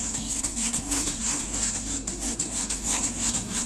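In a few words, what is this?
plastic bag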